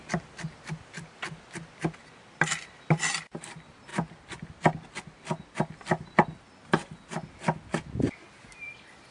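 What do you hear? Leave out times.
Large knife chopping shelled walnuts on a thick wooden board: a run of sharp knocks of the blade on the wood.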